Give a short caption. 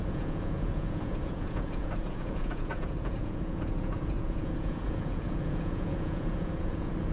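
Tanker truck's engine and road noise heard from inside the cab while driving, a steady drone with a low hum.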